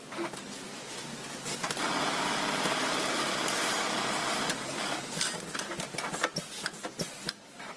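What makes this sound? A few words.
sewing machine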